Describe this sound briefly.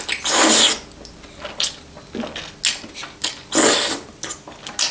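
Close-miked wet eating of creamy fettuccine carbonara: loud noodle slurps and smacking chews at irregular intervals, with a few sharp clicks of a fork on the plate.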